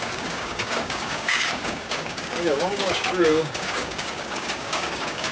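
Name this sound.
pigeon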